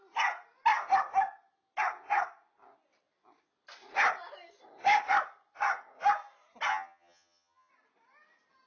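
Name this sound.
dog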